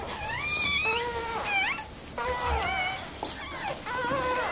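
Newborn miniature pinscher puppy crying: a string of short, high squeals one after another, several rising sharply in pitch.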